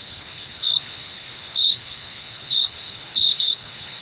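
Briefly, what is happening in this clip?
Crickets chirping at night.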